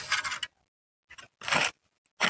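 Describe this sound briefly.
Shovel blade digging into soil at the edge of a pool.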